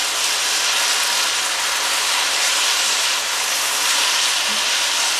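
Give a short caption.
Thin strips of beef sizzling steadily in a hot pot as they are stirred and turned.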